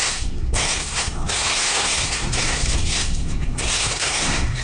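Clear plastic wrapping crinkling and crackling in repeated irregular bursts as it is pulled and stripped off a fishing rod.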